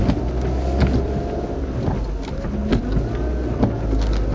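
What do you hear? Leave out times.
Car driving, heard from inside the cabin.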